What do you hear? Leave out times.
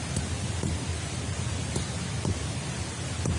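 A steady hiss throughout, with sharp wooden clicks and knocks from split sticks being laid on a campfire under a kettle.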